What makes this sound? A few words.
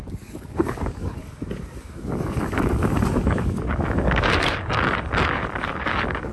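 wind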